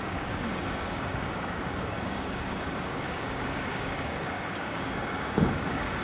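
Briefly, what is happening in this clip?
Steady rumble and hiss from the C58 239 steam locomotive standing in steam.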